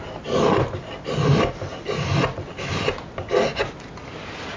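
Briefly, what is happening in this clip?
Carving knife shaving raw birch wood in short repeated cutting strokes, each a brief scrape.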